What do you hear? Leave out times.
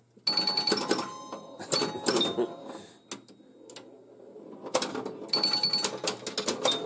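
1978 Bally Black Jack pinball machine in play: rapid clicks and knocks from the ball, bumpers and targets, with bell-like scoring tones ringing over them.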